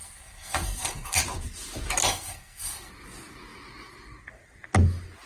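A door being handled: rustling with two sharp clicks about a second apart, then a single sharp knock with a low thud near the end.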